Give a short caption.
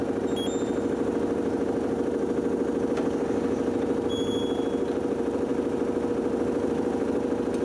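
LG Direct Drive front-loading washing machine running with a steady motor hum.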